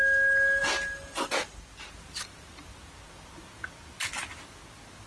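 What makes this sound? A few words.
web shooter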